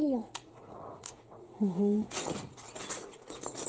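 Small plastic toy bricks clicking against each other and the wooden table, then, a little past halfway, a longer rustling clatter as a fabric storage basket is handled and set on the table.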